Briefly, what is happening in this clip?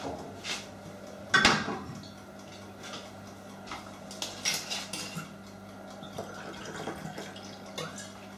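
Kitchen clatter of dishes, cutlery and glassware: scattered knocks and clinks.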